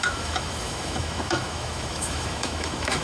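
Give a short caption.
Irregular sharp metal clicks and taps, about nine of them, from a lug wrench and lug nuts being worked at a car wheel.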